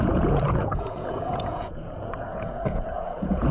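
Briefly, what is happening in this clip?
Scuba diver breathing through a regulator underwater. Each breath is a short hiss on the inhale.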